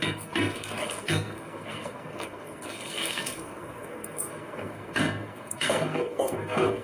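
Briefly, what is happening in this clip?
Water poured into an aluminium pot of mushroom gravy, with several sharp clinks of metal against the pot.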